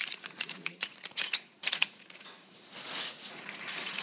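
Wooden toy train cars clattering and clicking as they are pushed by hand along wooden track and knock together, in quick irregular clicks and rattles, with a brief hiss about three seconds in.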